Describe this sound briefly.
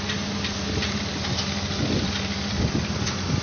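Diesel engines of a farm tractor and an excavator running steadily.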